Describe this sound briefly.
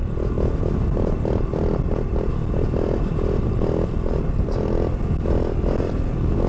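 Honda CRF70 pit bike's small single-cylinder four-stroke engine running as the bike is ridden over a dirt road, with some rattling clatter.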